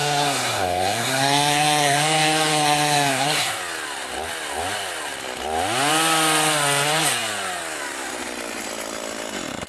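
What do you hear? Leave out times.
1987 Husqvarna 50 Special two-stroke chainsaw revved up from a steady run to full throttle and cutting into a tree trunk, its pitch dipping and recovering several times as the chain bites under load. It eases off briefly, revs and cuts again.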